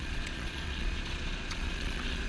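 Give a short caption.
Ducati Monster S2R 800's air-cooled L-twin engine under way, with wind rushing on a chest-mounted microphone.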